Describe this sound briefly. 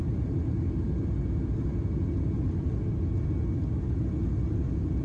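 Boeing 767-300ER jet heard from inside the cabin over the wing while taxiing: a steady, loud low rumble from the engines and the aircraft rolling on the ground, with a faint, steady high engine whine above it.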